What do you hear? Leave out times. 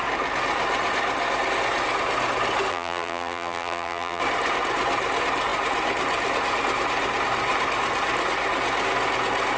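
Sewing machine running continuously at a steady speed, stitching without a pause.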